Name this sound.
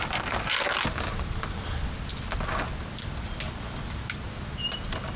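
clicks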